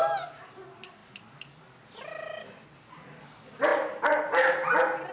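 Chihuahua puppy yapping: a short high call near the start, another around the middle, then a quick run of about six sharp, high yaps in the last two seconds.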